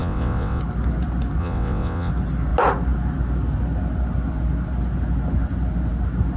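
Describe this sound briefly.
Fine glitter being shaken from a small jar onto a glue-coated wooden board.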